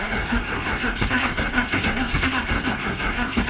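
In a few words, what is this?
diesel engine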